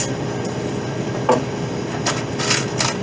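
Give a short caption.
Rummaging and handling noise from small hard objects.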